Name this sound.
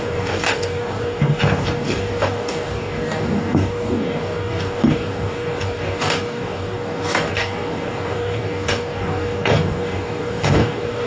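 TV cover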